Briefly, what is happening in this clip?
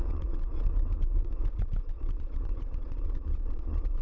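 Mountain bike riding a dirt track, heard through a handlebar-mounted GoPro: a steady loud rumble of tyres over packed dirt and vibration through the mount, with small rattles and clicks from the bike over bumps.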